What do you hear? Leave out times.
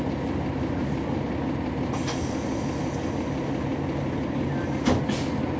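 Interior sound of a NABI transit bus's Cummins ISL9 diesel engine running steadily.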